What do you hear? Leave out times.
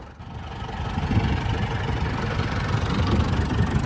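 Tractor engine running steadily with a knocking chug.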